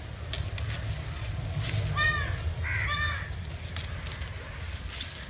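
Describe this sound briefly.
Red amaranth stems are snapped and pulled up by hand, giving scattered small snaps and leaf rustles over a steady low rumble.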